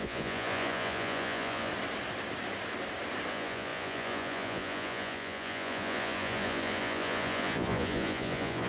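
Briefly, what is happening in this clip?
Derecho winds rushing through trees, with wind buffeting the microphone.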